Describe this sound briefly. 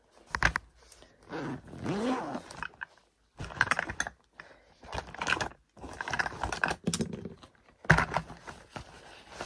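A light blue zippered fabric bag being handled and worked open: irregular rustling, scraping and zipper noise, with small items clinking and a couple of sharp knocks.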